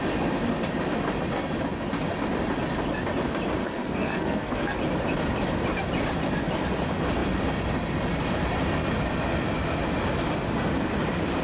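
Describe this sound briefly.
Freight train cars rolling past close by: a steady rumble with the clatter of steel wheels on the rails.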